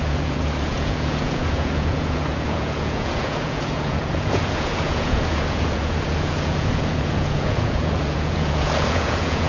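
Small center-console boat's outboard motor running with a steady low hum, over the wash of choppy water and wind on the microphone.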